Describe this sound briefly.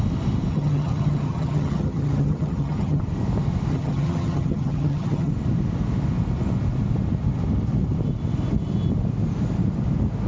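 Steady low rumble of wind on the microphone and road noise from a vehicle travelling along a highway.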